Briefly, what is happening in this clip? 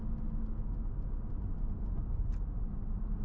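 Steady low engine and road rumble of a truck driving, with a faint engine hum that drifts slowly lower.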